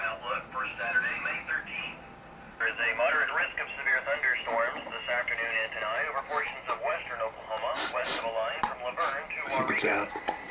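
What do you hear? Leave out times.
A weather forecast voice, thin and muffled as if played through a small speaker, announcing thunderstorms.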